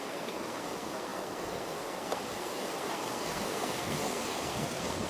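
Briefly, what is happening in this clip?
Ocean surf breaking and washing around the shallows.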